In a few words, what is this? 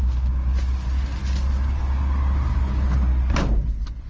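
car engine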